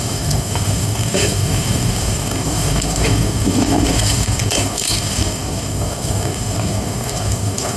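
Vinegar pouring into a metal pot of raw chicken, then a metal spatula stirring the chicken pieces, with a sharp clank of the spatula against the pot about four and a half seconds in and a lighter one just after. A steady low hum runs underneath.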